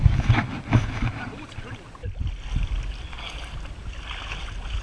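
Creek water sloshing and swishing around a wading angler's legs, heard as a muffled low rush with scattered knocks through a waterproof camera housing.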